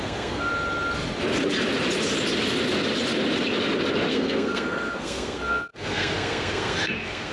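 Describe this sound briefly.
Dump truck tipping its bed and a load of large rip-rap rock sliding and crashing out onto the ground, over the truck's running diesel engine. The truck's backup alarm beeps at times.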